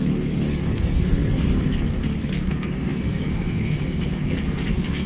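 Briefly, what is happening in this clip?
A steady high-pitched insect chorus.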